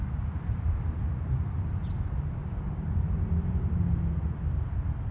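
Steady low outdoor rumble, with a few faint, short, high bird chirps about half a second and one and a half seconds in.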